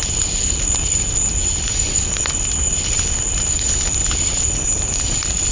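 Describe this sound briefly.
Night insects such as crickets keep up a continuous, steady high-pitched trill. Scattered faint clicks come through it.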